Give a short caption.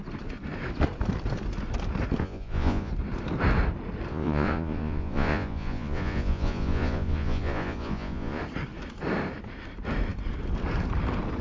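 Downhill mountain bike ridden fast over a dry, rough dirt trail: wind rushing over the mounted camera's microphone, with tyres on loose dirt and the bike rattling and knocking irregularly over bumps.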